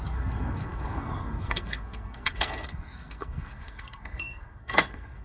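Hand tools tapping and clinking on the metal of a prop shaft CV joint. A scatter of sharp metallic clicks, the loudest a little after four and a half seconds in.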